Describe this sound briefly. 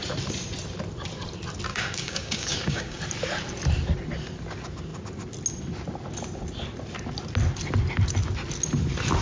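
Pet dogs moving about close by.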